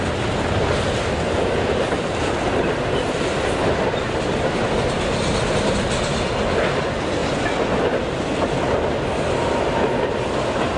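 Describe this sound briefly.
Double-stack intermodal container train passing: the steady rolling noise of the well cars' steel wheels on the rails, even and unbroken throughout.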